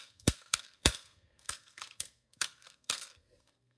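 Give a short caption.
A plastic Logitech wireless computer mouse being smashed with repeated sharp blows.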